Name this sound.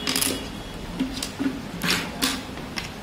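LEGO bricks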